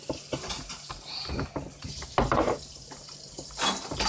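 Homemade glue-and-borax slime squished and kneaded by hand in a glass bowl of water: a run of short wet squelches and small splashes, with one louder squelch about two and a half seconds in. This is the squelching noise the slime is being worked to make.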